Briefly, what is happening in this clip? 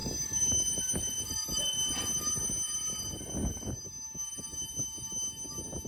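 Freight train of covered hopper cars rolling past, its wheels squealing in several steady high tones over the rumble and knocking of the wheels on the rails.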